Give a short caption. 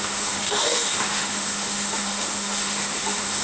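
Metal ladle stirring mutton and potatoes in masala gravy in a large aluminium pot.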